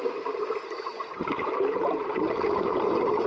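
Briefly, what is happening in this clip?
Scuba diver's exhaled bubbles from the regulator, heard underwater as a steady gurgling rush that swells and eases with his breathing cycle.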